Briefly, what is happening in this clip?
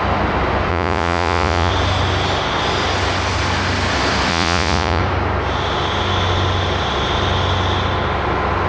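JR Hokkaido KiHa 183 series diesel train running, a loud steady engine drone with a low pulsing hum.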